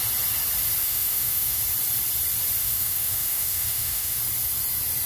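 Compressed air from an air compressor line hissing steadily as it is fed into a homemade paint-can smoke machine, pushing baby-oil smoke out through its hose. The hiss comes on suddenly and holds level.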